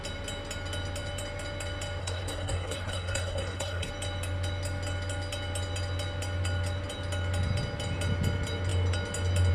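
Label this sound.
level crossing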